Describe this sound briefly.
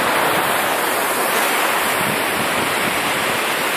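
Sea surf washing up the beach, a steady rush of breaking waves, with wind buffeting the phone's microphone.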